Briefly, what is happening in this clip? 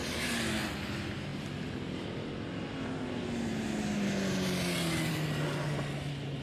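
Racing motorcycles passing one after another at high revs on a circuit, each engine note dropping in pitch as it goes by, with several bikes often heard at once.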